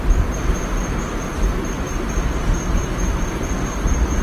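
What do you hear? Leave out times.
Staedtler 8B graphite pencil drawing on paper: soft, irregular scratching of short strokes. Under it run a steady high-pitched whine and a low background rumble.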